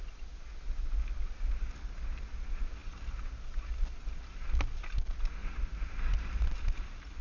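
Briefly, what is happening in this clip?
Wind buffeting a helmet-mounted camera's microphone on a moving mountain bike, a heavy low rumble, with tyre noise on a rocky dirt trail and scattered knocks and rattles from the bike over the stones.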